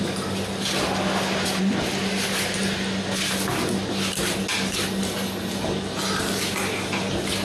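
Light clicks and taps of a metal spoon against the shell of a boiled balut duck egg as it scoops into the egg, a few scattered ticks over several seconds, over a steady low hum.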